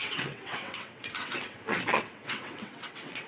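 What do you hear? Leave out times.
Irregular knocks, rattles and scrapes of hands and tools working on the metal frame and panels of a ceiling-suspended air-conditioner indoor unit.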